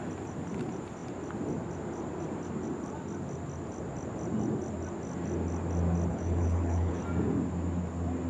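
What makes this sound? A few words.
cricket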